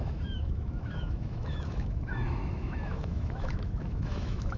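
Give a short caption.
Wind buffeting the microphone over lapping water, with light splashing as a small fish is brought to hand at the surface.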